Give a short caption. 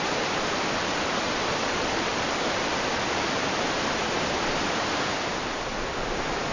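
Waterfall and whitewater rapids pouring over granite rock, a steady, even rush of water.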